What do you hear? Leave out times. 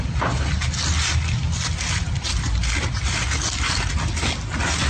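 A corgi's paws scrabbling and digging in loose gravel.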